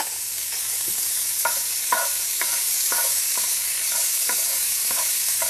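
Chopped onions and ginger sizzling in hot oil in a frying pan, with a steady high hiss, while a wooden spoon stirs them and knocks against the pan in irregular short clicks.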